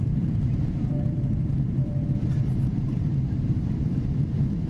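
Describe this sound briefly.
Steady cabin noise of a Boeing 777-300ER in flight, heard from a window seat over the wing: a loud, even rumble of airflow and its GE90 turbofan engines, weighted to the low end.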